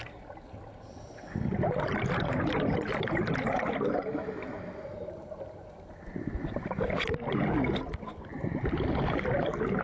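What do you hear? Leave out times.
Scuba divers' exhaled bubbles gurgling out of their regulators, heard underwater.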